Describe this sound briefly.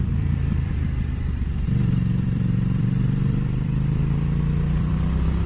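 Motorcycle engine running under way, its pitch climbing and falling several times as the rider accelerates and eases off through the bends, with steady wind noise over the microphone.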